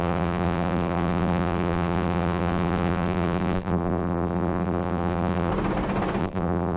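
Mitsubishi Colt Diesel HD 125PS dump truck's diesel engine running steadily with a rattly clatter while the hydraulic hoist raises the dump bed to tip its load.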